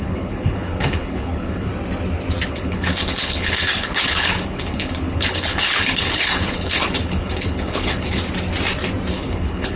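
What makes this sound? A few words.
card pack wrapper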